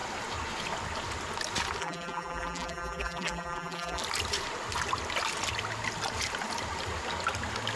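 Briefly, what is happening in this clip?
Muddy water trickling steadily while hands scrub and slosh gold-bearing ore in it.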